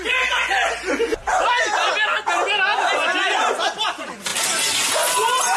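Excited voices and laughter. About four seconds in, a harsh, noisy burst joins them and carries on to the end.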